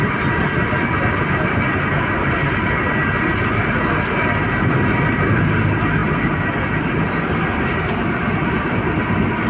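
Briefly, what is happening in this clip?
Steady running noise of a moving vehicle, heard from on board: a continuous hum with wind and travel noise.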